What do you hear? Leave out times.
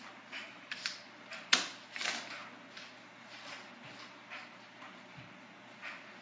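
A few light knocks and clicks.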